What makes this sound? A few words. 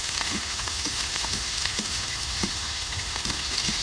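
frying food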